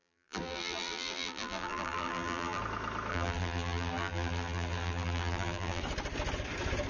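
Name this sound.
engine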